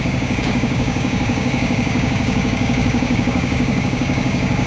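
An engine running steadily at idle, with an even, fast firing pulse.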